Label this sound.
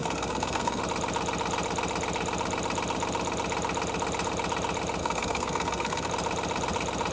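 diesel engine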